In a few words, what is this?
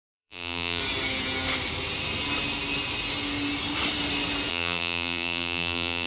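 background noise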